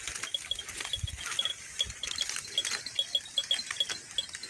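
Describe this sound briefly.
Goats tearing and chewing grass up close: faint, irregular crisp clicks and crackles of cropping. A fast, steady high chirp repeats in the background.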